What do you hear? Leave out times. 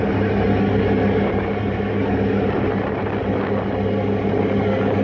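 Passenger ferry's diesel engines droning steadily with a constant low hum, over the rush of its wake water.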